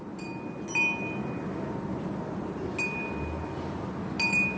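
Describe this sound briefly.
Chimes ringing.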